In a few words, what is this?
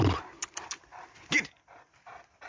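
dog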